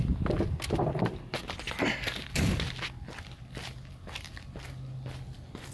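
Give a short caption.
An aluminium storm door's latch and frame clunking and knocking as the door is opened.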